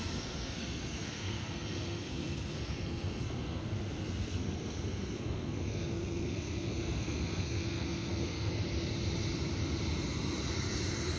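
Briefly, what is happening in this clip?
Jet engines of a Southwest Airlines Boeing 737 on the runway: a steady rushing jet noise that grows gradually louder as the plane draws nearer.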